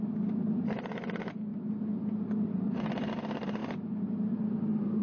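Pneumatic impact wrench hammering lug nuts tight on a Kawasaki Mule's steel wheel: a short rattling burst about a second in and a longer one about three seconds in, over a steady low hum.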